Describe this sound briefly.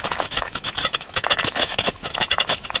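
Gloved hand scraping and crumbling partly set cement out of the hollow of a freshly cast cement flower pot: a dense run of short, gritty scrapes and scratches.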